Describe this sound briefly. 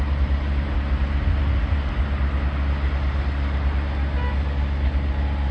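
Boeing 737-800's CFM56-7B jet engines spooling up to takeoff thrust.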